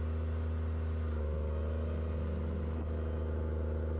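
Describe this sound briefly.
New Holland T7030 tractor's six-cylinder diesel engine running steadily at raised revs, heard from the cab.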